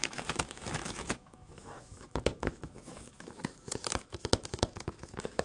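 Fingers and nails scratching the glossy wrapping paper of a gift box and handling its metallic ribbon bow, making rapid crinkles and sharp scratchy clicks. It eases off for about a second, a second in, then picks up again with more scratches and taps.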